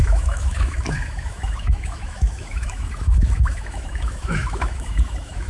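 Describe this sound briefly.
Water trickling, with low rumbling and scattered soft knocks.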